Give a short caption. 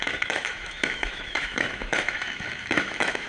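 Ground fountain fireworks spraying sparks with a steady hiss, under a dense run of sharp crackling pops and bangs from fireworks going off all around.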